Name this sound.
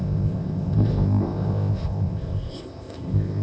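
car engine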